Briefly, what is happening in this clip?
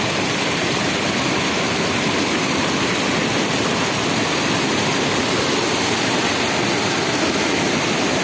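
Muddy floodwater pouring over a small concrete check dam and churning below it: a loud, steady rush of water from a stream swollen by heavy rain.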